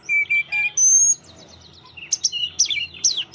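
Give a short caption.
Hill blue flycatcher singing almost without pause.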